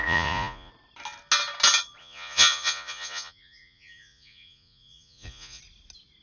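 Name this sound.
tractor engine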